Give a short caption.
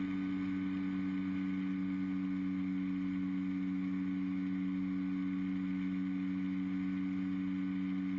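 Chinook Plus 2 ultralight's engine and propeller running up to full power for takeoff.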